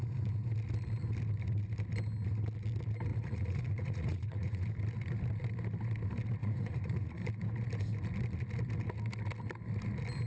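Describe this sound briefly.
Loud, steady low rumble of wind buffeting and riding noise on a mountain bike's onboard camera microphone, without a break.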